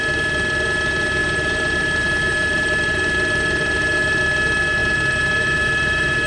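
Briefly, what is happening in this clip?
Steady mechanical noise of a news helicopter heard from inside the aircraft: several constant high-pitched whines from the turbine and gearbox over a low rotor rumble.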